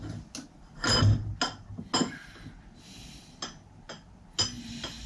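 Irregular metal clinks and taps of hand tools and small parts handled on a workbench, with the loudest clatter about a second in and a short scrape in the middle, during work on a Sturmey-Archer hub gear cable.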